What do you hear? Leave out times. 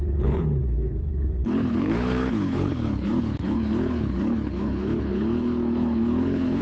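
ATV engine running hard through tall wet grass and mud.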